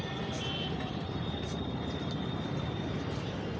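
Steady low rumble of a moving vehicle's road and wind noise on the microphone.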